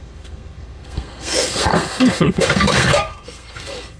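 A person laughing in breathy giggles for about two seconds, starting about one and a half seconds in.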